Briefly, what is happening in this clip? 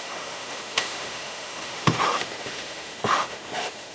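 Ground beef in tomato sauce sizzling in a frying pan, with a wooden spoon stirring it and knocking against the pan now and then.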